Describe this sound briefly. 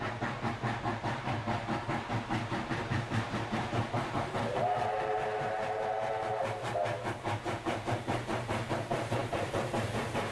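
New South Wales 36 class steam locomotive 3642 working hard up a steep grade: a steady, rapid beat of exhaust chuffs that grows louder as it approaches.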